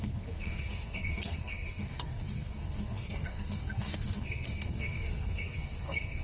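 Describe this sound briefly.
Jungle insect chorus: a steady high-pitched insect drone with a cricket-like insect chirping in short repeated calls, over a low rumble.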